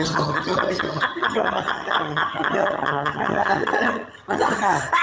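People laughing: a run of quick, evenly pulsed laughs lasting about four seconds, followed by a little talk near the end.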